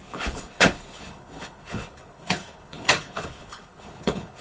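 A handful of irregular sharp knocks and clicks, the loudest about a second in and about three seconds in. They come from hands gripping and tugging at an RV gas range's metal body and trim, trying to pull it free of its cabinet.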